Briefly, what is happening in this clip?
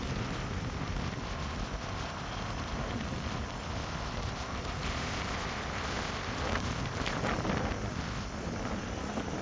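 Wind rushing over the microphone of a moving motorcycle, with the bike's road and engine noise underneath.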